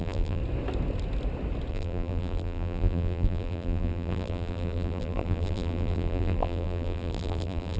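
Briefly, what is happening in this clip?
A car rolling slowly down a rough, grooved concrete mountain track: a steady low rumble of the tyres and body on the uneven surface, with scattered small clicks and crackles from grit under the wheels.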